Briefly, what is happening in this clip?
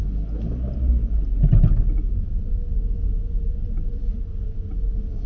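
Car on the move: a steady low rumble of road and engine noise.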